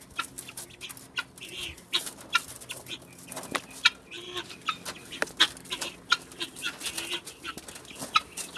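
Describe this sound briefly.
Domestic fowl in a cage clucking, a scattered run of short sharp clucks and calls.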